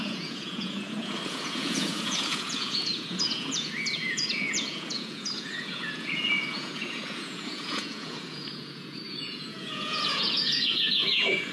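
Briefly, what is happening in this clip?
Many birds chirping and calling over steady background noise.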